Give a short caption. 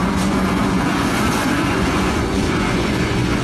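CSX diesel locomotive pulling away, its engine a steady low drone over rail noise.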